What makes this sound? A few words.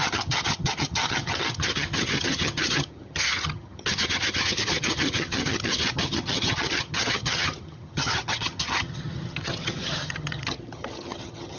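shoe rubbing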